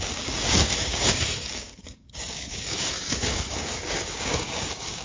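Plastic bag crinkling and rustling as a hand rummages through the candy inside it, with a brief pause about one and a half seconds in.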